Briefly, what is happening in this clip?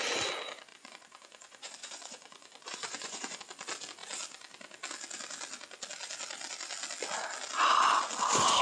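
Handling noise from a phone held close to the face.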